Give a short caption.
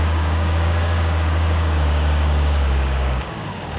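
Massey Ferguson tractor's diesel engine running steadily under the driver's seat.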